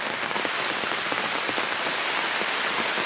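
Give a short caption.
Heavy rain falling steadily on tent fabric and wet ground, an even hiss.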